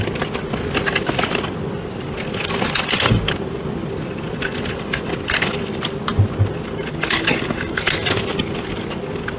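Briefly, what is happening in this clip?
Hands kneading and squeezing slime in a bowl, giving a string of small wet clicks and crackling pops as air pockets in the slime burst.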